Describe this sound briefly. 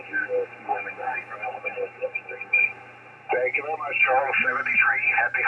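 Single-sideband voice traffic on the 20 m amateur band heard through an Icom IC-7610 transceiver: thin, narrow-band, hard-to-follow speech over a steady low hum.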